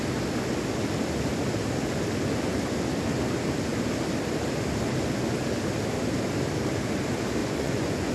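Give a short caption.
Shallow stream running over stones: a steady rush of water.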